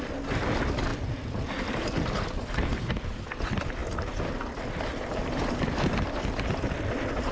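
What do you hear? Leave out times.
Downhill mountain bike descending a rough rocky trail: tyres rolling over rock and gravel, with the bike rattling and knocking over the bumps and wind buffeting the camera microphone.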